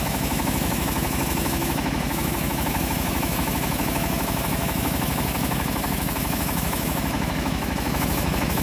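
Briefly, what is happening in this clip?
Homemade log bandsaw mill running steadily, its drive engine pulsing evenly, as the blade saws through a teak or acacia log.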